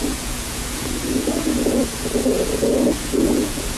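A man's low, muffled, wordless vocalizing in broken stretches, starting about a second in and stopping just before the end, over a faint steady hum.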